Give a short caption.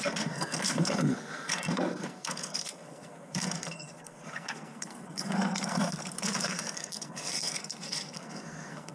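Small pieces of scrap copper clinking and jangling as they are handled and tossed into plastic buckets.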